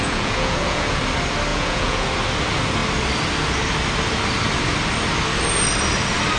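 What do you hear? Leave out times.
Steady city road traffic noise: a continuous low rumble of passing vehicles with no single event standing out.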